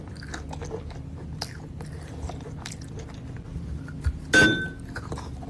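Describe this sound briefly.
Close-miked chewing of wet chalk: soft crunching and many small mouth clicks.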